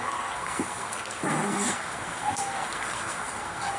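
Chihuahua puppies growling in play: a short low growl at the start and another about one and a half seconds in, with a faint thin squeak later on.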